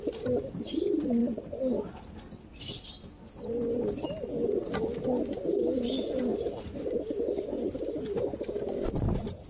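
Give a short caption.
Domestic pigeons cooing: low, overlapping coos from several birds.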